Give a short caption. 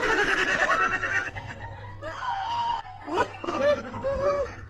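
People laughing loudly.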